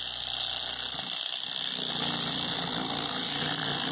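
Battery-powered electric fillet knife running, its reciprocating blade cutting into a catfish, a steady motor whine over a low buzz. The buzz gets louder and rougher about two seconds in as the blade works into the fish.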